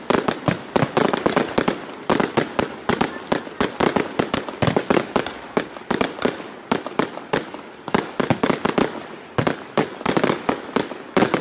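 Fireworks display: aerial shells bursting in a dense, rapid volley, several bangs a second.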